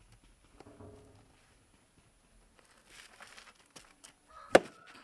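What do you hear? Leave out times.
Three separate sharp knocks against quiet room sound, with faint low voices in between.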